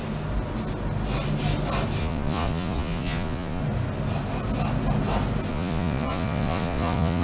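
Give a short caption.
Pencil lead scratching across paper in a run of quick strokes, drawing straight construction lines, with short pauses between strokes.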